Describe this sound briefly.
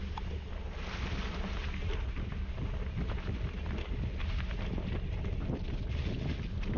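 Yeti SB115 mountain bike riding singletrack, heard from a handlebar-mounted camera: knobby Minion DHR tires rolling over dirt with a steady rumble, frequent small knocks and rattles from the bike over roots and rocks, and wind buffeting the microphone.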